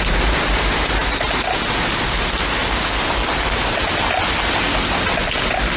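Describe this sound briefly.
Lop-eared rabbit chewing leafy greens.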